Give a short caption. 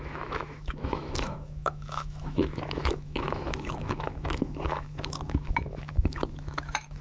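Close-miked mouth sounds of eating stracciatella pudding, a soft cream mousse with chocolate flakes, from a spoon. There is wet chewing and smacking with many sharp clicks, and the bits of chocolate are slightly crunchy.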